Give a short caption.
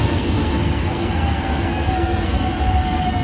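45WEa electric multiple unit pulling into the platform, its traction motor whine falling steadily in pitch as it slows, over a low rolling rumble.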